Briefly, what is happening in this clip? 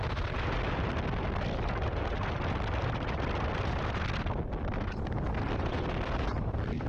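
Steady buffeting of wind on the microphone of a bass boat planing at speed, over the low rush of the boat's engine and water. Unbroken.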